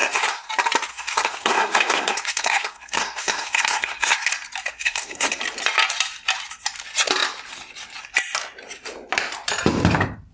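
Hard plastic headlight parts clicking and rattling against each other as the HID projector is worked free of its black plastic bracket by hand, with a duller knock about nine and a half seconds in.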